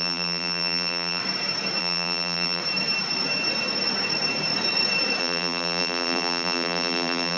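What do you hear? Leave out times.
Steady background noise with a constant high-pitched whine that does not change.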